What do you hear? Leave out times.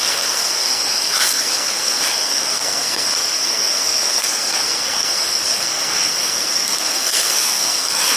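Insects chirring steadily in a high tone.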